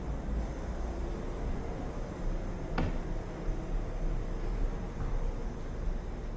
while windows are open, Maribor, Slovenia - doors, cafetera, clock
creaking doors, walk from east to west side